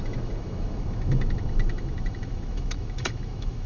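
Steady low engine and road rumble inside the cab of a 2006 Ford F-150 with the 5.4-litre V8, driving along. A run of faint light clicks comes in the middle, and one sharper click near the end.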